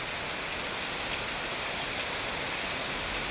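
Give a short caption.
Heavy rain mixed with hail pouring down steadily and pattering on hard surfaces.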